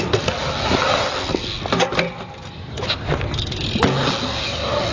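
BMX bike tyres rolling over a concrete skatepark with a steady rush, broken by several sharp clacks and knocks of the bike landing and hitting the ramps, the loudest about four seconds in.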